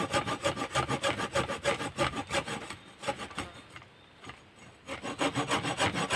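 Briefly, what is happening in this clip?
Serrated saw edge of a multifunction steel shovel sawing through a branch about 8 cm thick, in quick rasping back-and-forth strokes.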